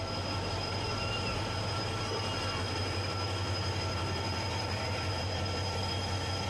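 Train at a railway station platform: a steady low hum with a few thin, steady high tones over it.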